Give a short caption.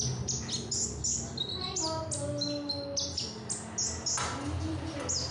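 Caged kolibri ninja sunbird singing busily.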